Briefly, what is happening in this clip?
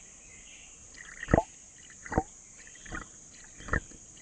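Forest stream ambience: a steady high insect drone with scattered bird calls.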